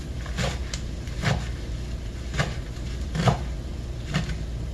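Chef's knife chopping through a bunch of kale and turnip greens on a wooden cutting board: about five separate cuts, roughly one a second.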